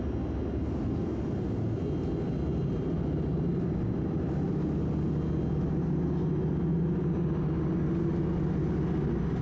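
Inside a city bus on the move: a steady low engine and road rumble, growing a little louder from about the middle as the bus picks up speed on a straight stretch.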